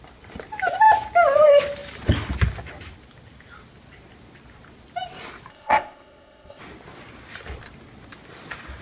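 Dog whining in short cries that fall in pitch, loudest a second or two in. Then quieter scuffing and a single sharp click about five and a half seconds in.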